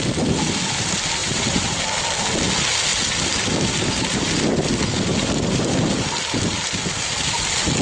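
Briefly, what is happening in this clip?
Strong wind buffeting the microphone in irregular gusts, over the dense steady hiss of a wildfire burning through dry field vegetation.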